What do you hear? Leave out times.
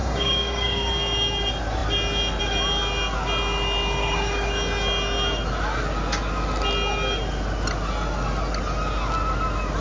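Excavator's diesel engine running steadily under load as it lifts and swings a heavy load.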